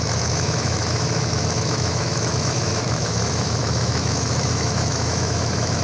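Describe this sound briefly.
Pro Mod drag racing cars' engines running at the starting line.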